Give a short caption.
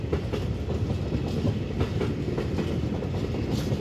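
Freight wagons of a works train rolling past on the near track: a steady rumble of wheels on rail with a continuous clickety-clack of wheelsets over rail joints.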